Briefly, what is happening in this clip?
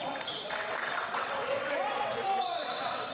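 Echoing gym sounds of a basketball game: indistinct voices calling out on and around the court, with a basketball bouncing on the hardwood floor.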